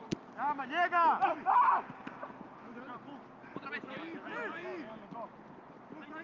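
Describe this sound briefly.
Footballers' shouts and calls during a fast training game on grass, several voices overlapping.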